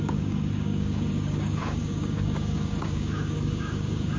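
Tennis ball struck by rackets in a doubles rally: a few sharp pops, the loudest just after two and a half seconds in, over a steady low outdoor rumble.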